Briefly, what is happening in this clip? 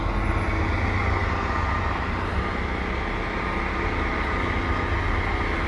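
Heavy diesel engines of a snowblower and dump trucks running steadily.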